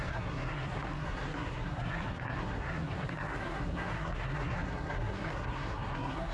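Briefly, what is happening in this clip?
Wind noise on an action camera's microphone while riding a Specialized Epic Evo mountain bike over a dirt and gravel trail, with the tyres crunching and the bike rattling.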